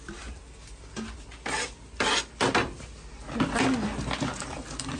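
Kitchen knife cutting a raw potato, with about four sharp knocks of the blade and falling pieces on a cutting board, spread unevenly across a few seconds.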